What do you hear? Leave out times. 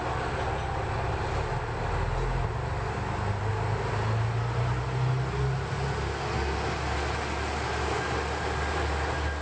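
Kanto Railway KiHa 2300 diesel railcar pulling away from the platform: its diesel engines rev up under load, a faint rising whine joins in, and the wheels run on the rails as it passes and draws away.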